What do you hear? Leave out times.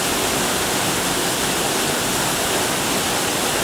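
Steady rush of a waterfall, Grotto Falls, pouring into its plunge pool.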